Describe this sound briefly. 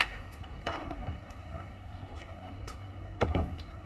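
Occasional light knocks and clicks of spraying equipment being handled: a hose being coiled and a plastic sprayer tank moved on a pickup truck's bed.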